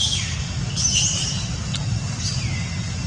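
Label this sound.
animal calls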